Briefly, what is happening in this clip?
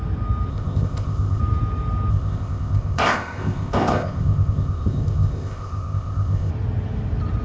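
Kobelco ED160-7 Blade Runner excavator's diesel engine running steadily while the machine works and swings.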